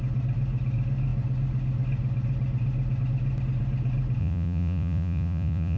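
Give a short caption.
1989 Ford Mustang's 5.0 L small-block V8 idling steadily through long-tube headers and a true dual exhaust with Flowmaster mufflers, heard loud at the tailpipes.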